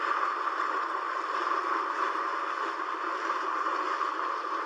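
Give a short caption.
Steady rushing noise of a boat moving through floodwater, even and unbroken, with no distinct strokes or pitch.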